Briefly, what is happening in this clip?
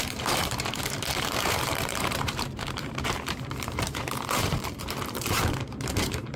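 Thin plastic food wrap being peeled and torn by hand off takeout trays, crinkling and crackling irregularly.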